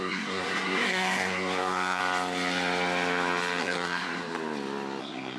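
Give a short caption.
Yamaha MT-15 single-cylinder engine through a loud SC Project aftermarket exhaust as the bike rides past at a steady engine note.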